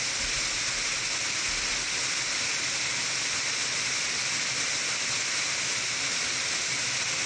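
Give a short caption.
Mountain waterfall, partly frozen over, pouring into a rocky plunge pool: a steady, hissing rush of falling water that never changes.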